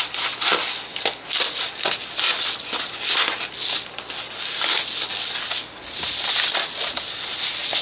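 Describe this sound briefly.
Hands crinkling and tearing open a padded paper mailer envelope.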